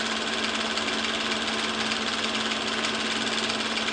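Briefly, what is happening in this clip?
Movie film projector running: a steady mechanical whirr and clatter with a constant low hum, unchanging throughout.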